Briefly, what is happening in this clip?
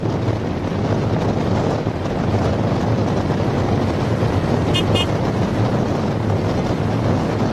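Steady outdoor rumble of wind and distant motor vehicles.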